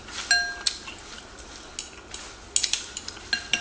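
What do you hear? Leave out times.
A spoon and chopsticks clinking against a ceramic bowl during a meal.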